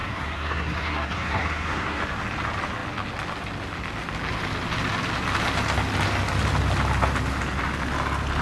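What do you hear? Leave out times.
VW Golf GTI 16V Mk2's 1.8-litre four-cylinder engine running.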